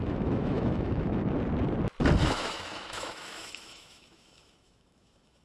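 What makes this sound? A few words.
wind noise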